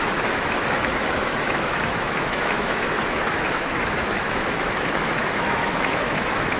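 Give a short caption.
Concert-hall audience applauding.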